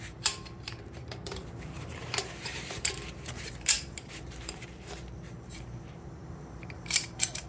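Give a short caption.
Impact wrench hammering on a puller's centre screw to force a stuck bearing race off a wheel hub.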